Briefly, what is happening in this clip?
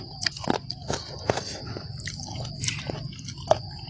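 Close-up mouth sounds of eating by hand: wet chewing, lip smacks and sharp clicks scattered irregularly.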